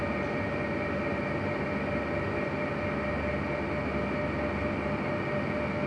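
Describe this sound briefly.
A steady machine hum with a constant high whine, unchanging throughout.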